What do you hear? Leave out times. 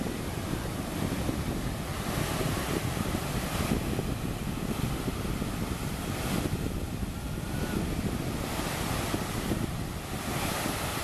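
Ocean surf breaking and washing up the beach, with wind buffeting the microphone as a steady rumble.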